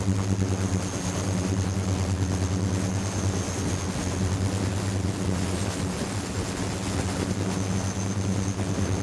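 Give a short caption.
Ultrasonic cleaning tank running with a glass bottle standing in the agitated bath: a steady low hum and a high-pitched whine over an even hiss of churning, cavitating water.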